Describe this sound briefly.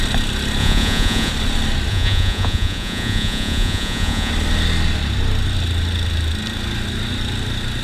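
ATV engine running steadily as the quad rides along a rough dirt trail.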